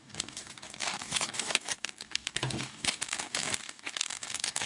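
Foil blind bag crinkling and crackling as it is handled in the hands, in a rapid, irregular run of small crackles.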